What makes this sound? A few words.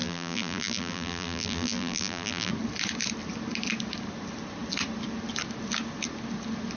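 plastic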